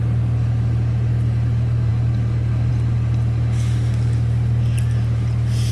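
Steady low hum of a car heard from inside the cabin, unchanging throughout, with a couple of faint brief rustles about four seconds in and near the end.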